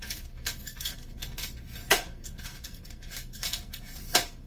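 Twist-lock telescoping pole of a ring light stand being untwisted and slid shorter: a run of light clicks and scrapes, with two sharper clacks about two seconds in and near the end.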